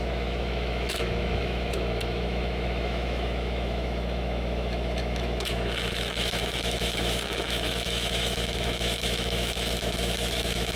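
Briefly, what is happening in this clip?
Stick welding with a 3/32-inch 7018 rod.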